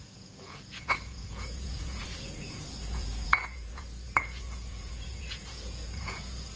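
Stone pestle grinding and mashing boiled quail egg yolk with bread in a stone mortar (cobek): a steady low scraping rub, broken by several sharp stone-on-stone knocks.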